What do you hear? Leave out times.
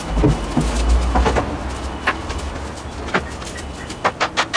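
Workshop knocks and clatter of pine boards being picked up, moved and set down.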